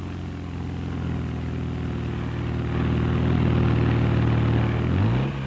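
Chrysler Farmobile light utility truck's engine running steadily as the truck crawls over rough, rocky ground, growing louder, then the engine note shifts and drops away about five seconds in.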